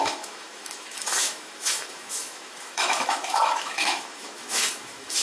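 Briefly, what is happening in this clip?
A metal bucket clanking as it is handled on a concrete floor.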